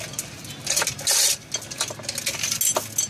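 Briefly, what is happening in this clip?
Manual chain hoist being worked by hand, its steel chain rattling and clinking in quick, irregular runs through the block as a car engine is lowered out of the engine bay.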